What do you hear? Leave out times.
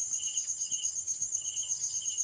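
Night crickets: a steady high trill.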